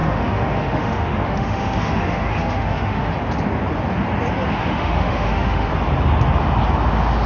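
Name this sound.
road traffic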